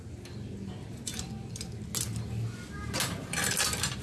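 Bicycle chain links clinking and jangling as the chain is handled, a few light clicks at first, then a burst of louder metallic rattles in the second half.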